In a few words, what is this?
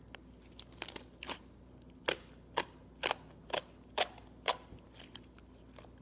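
slime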